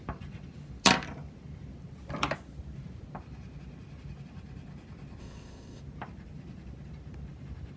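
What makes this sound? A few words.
crayon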